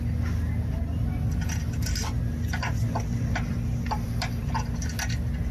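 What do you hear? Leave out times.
Scattered light clicks and taps as a puddle light is handled and fitted onto its mounting bracket, over a steady low hum.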